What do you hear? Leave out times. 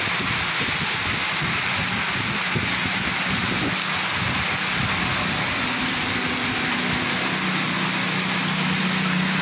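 Heavy rain pouring steadily on a flooded street.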